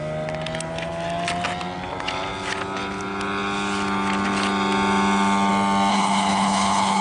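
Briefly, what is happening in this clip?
Radio-controlled model airplane's propeller engine droning in flight.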